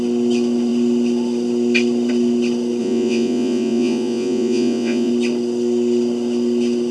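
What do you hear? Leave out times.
Motorized treadmill running with a steady electric hum, with faint light ticks now and then.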